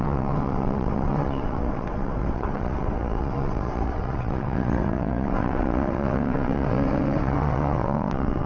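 TVS Apache RR 310 single-cylinder motorcycle engine running at road speed, heard from on the bike under a steady rush of wind noise. About halfway through, the engine note climbs for roughly three seconds as it pulls through a gear, then drops away.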